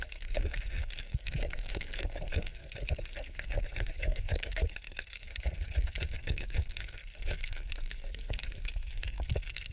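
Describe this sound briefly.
Underwater sound picked up by a diving camera.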